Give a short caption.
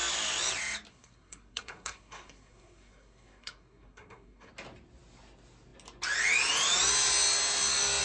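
Battery-powered pipe press tool crimping copper press fittings.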